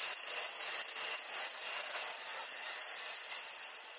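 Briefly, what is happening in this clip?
A cricket chirping.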